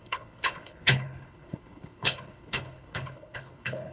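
Irregular sharp clicks and knocks, about a dozen over five seconds, several with a brief low hum under them, at a horizontal metal-cutting bandsaw whose on-off switch wiring has melted and arced.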